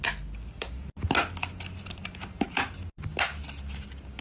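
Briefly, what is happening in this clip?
Silicone push-pop fidget toys (a simple dimple and pop-its) being pressed one bubble at a time.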